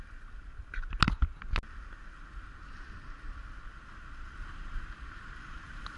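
Whitewater rapid rushing steadily around an inflatable kayak as it paddles into the rapid, with a quick run of sharp knocks about a second in.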